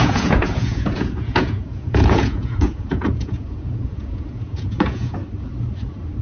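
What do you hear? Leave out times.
Paper rustling and a book being handled.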